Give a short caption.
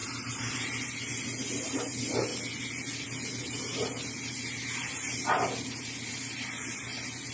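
Airbrush spraying a translucent red coat of paint, a continuous hiss of air at an even level, with a low steady hum beneath.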